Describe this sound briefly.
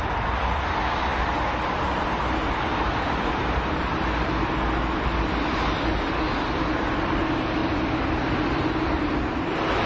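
Jet engines of a Boeing 787 airliner running as it taxis, a steady roar with a faint whine.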